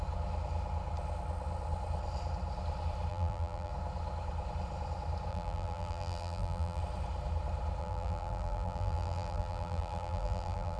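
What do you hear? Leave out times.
Small catamaran cruiser's engine running steadily under way, a constant low rumble with a steady whine above it.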